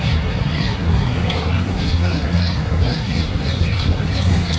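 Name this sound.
bird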